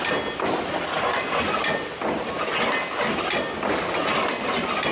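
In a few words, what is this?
sawmill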